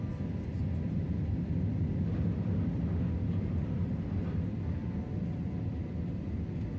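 Steady cabin rumble of an Airbus A321-211 on approach to landing, heard from inside the cabin: the CFM56 turbofan engines and the rush of air over the fuselage. The low roar holds an even level throughout.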